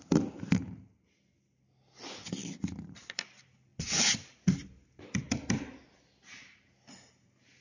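A string of irregular knocks, taps and short rubbing scrapes from the camera being handled and pressed against a plywood sheet.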